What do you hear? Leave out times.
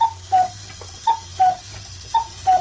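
Tezuka cuckoo clock, model #161, calling the hour.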